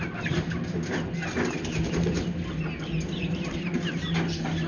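Aseel chickens and chicks clucking and peeping, with many short high peeps scattered throughout and light clicks of beaks pecking feed from a steel bowl, over a steady low hum.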